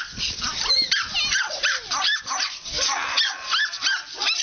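Several puppies yapping and whining at once as they play-fight, a constant overlap of short high-pitched yips and squeals.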